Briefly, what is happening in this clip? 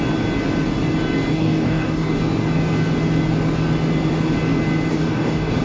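Steady drone of heavy offshore machinery: a low hum with a few thin, high steady whines over it.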